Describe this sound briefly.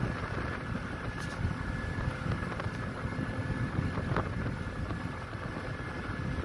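Small engine of an auto-rickshaw (tuk-tuk) running steadily as it drives along a road, with road noise.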